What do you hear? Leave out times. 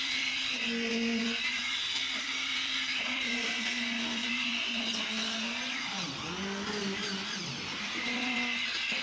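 Concrete poker vibrator running with a steady high hum while consolidating fresh concrete in a slab beam.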